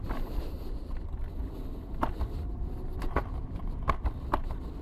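Lenovo M2 electric scooter ridden in its fastest mode, about 25 km/h: steady wind buffeting and rolling rumble, with several sharp clicks and knocks over the deck and a faint whine rising as it speeds up.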